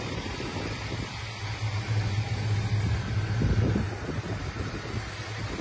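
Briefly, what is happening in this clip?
1969 Plymouth Road Runner's 383 V8 idling steadily.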